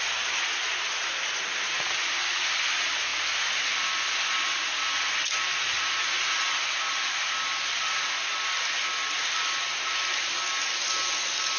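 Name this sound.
model level crossing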